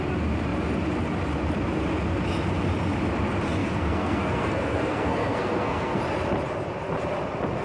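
MTR M-Train heard from inside the passenger car: a steady rumble of wheels and traction equipment as the train runs.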